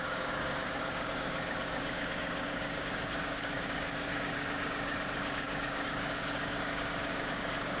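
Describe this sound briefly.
John Deere compact tractor's diesel engine running steadily at idle.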